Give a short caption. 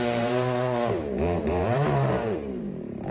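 Two-stroke chainsaw cutting into a coconut palm trunk, its engine pitch dipping and rising under load.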